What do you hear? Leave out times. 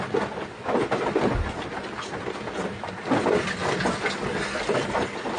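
Rain pattering on a car's roof and windscreen, heard inside the cabin as an uneven spatter of small ticks over the hiss of tyres on the wet road.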